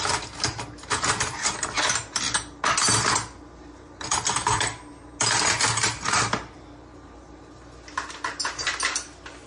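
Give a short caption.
Plastic food containers and bags handled on a kitchen counter: an irregular run of clicks, taps and rustles.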